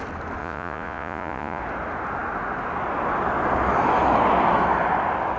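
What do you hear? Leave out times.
Riding noise from a bicycle-mounted camera.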